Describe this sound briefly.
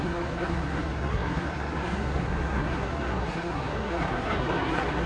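Cat D9 bulldozer's diesel engine running steadily while it pushes a load of wood chips.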